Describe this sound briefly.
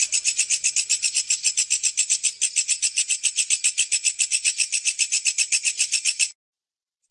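Walang kecek, a bush cricket (katydid), singing.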